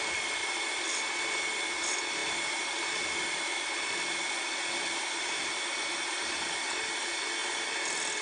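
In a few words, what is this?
hand mixer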